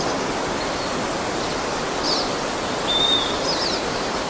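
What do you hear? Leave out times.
Small birds chirping outdoors.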